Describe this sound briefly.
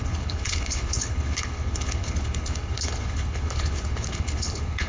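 Boiled, dyed gym chalk block crushed by hand in a stainless steel bowl: irregular crunches and sharp crackles as chunks snap and crumble, with a steady low hum underneath.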